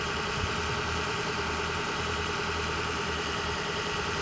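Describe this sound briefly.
A Ford 6.0L V8 turbo diesel idling steadily, powering the bucket truck's Altec boom hydraulics while the boom is raised. A steady hum with several steady tones, broken by a few soft low thumps.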